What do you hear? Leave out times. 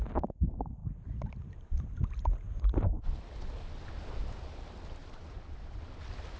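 Muffled, irregular splashing and sloshing of lake water around an action camera held at the surface by a swimmer, with occasional knocks.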